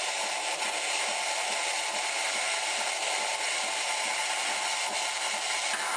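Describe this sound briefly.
Espresso machine's steam wand frothing milk in a jug.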